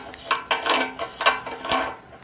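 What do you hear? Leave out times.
Pliers cranking the nuts of braided stainless supply lines tight onto faucet shanks.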